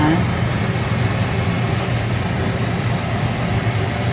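Steady low hum of a running kitchen fan, with an even hiss above it.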